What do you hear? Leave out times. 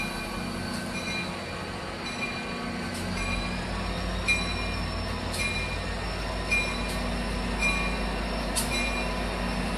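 EMD GP40 diesel locomotive running steadily as its train pulls in, with a low engine hum under high wheel squeal.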